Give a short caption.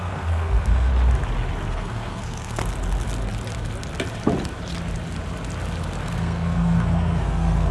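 Hot oil bubbling and sizzling steadily as chunks of food deep-fry in a large stainless steel pan. A few short clicks of the metal skimmer against the pan come through.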